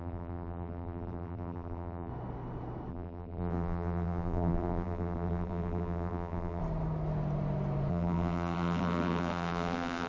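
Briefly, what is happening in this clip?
Mercedes-AMG SL's twin-turbocharged V8 running on the road.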